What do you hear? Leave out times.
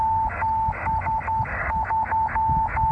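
Yaesu transceiver on USB.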